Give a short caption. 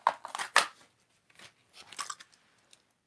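Handling noise from a plastic blister-carded toy car package and a die-cast model.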